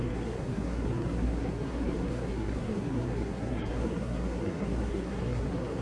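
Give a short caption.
Airport MRT train running, heard from inside the passenger car: a steady rumble with a faint hum.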